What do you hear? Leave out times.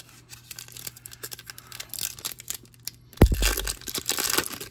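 A foil trading-card pack crinkling in the hands.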